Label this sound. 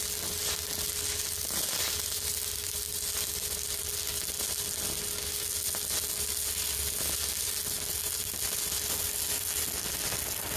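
welding arc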